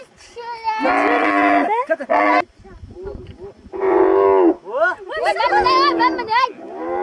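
Bactrian camel groaning in several long, drawn-out calls while it kneels and riders climb onto its saddle.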